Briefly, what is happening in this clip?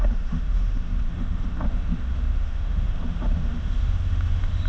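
City bus running along a wet road, heard from inside: a steady low engine rumble under a hiss of noise.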